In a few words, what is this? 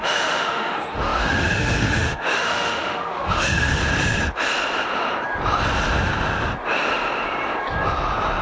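breathing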